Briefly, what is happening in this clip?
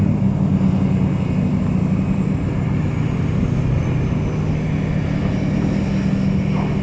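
Propeller engines of a skydiving plane droning steadily as it comes in to land.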